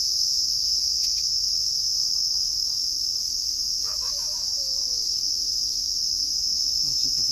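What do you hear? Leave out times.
Steady high-pitched insect chorus, unbroken throughout, with a few faint bird calls.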